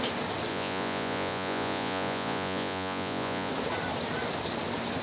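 Heavy rain falling steadily: a dense, even hiss.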